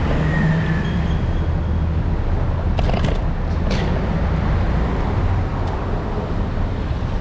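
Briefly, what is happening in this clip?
City street traffic heard from an electric kick scooter riding along the road. There is a constant low rumble, a few vehicles swell past, and there are scattered short knocks.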